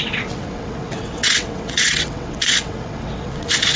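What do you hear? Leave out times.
Salt grinder being twisted to grind Himalayan pink salt: about nine short grinds in quick succession, in uneven groups.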